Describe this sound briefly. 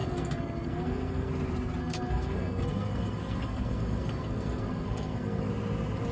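Komatsu WA100 wheel loader's 4.9-litre diesel engine running under load, heard from the cab. Its pitch rises and falls repeatedly as the revs change while it works the snow.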